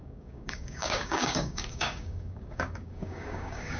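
Blue painter's tape being peeled off a wooden kitchen drawer front: a crackling rip lasting about a second, starting about a second in, followed by a few short clicks.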